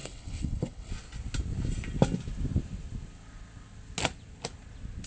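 Rubber inner tube being worked by hand into a tractor's front tyre: rough rubbing and flapping of rubber, with scattered sharp clicks and snaps, the loudest about four seconds in.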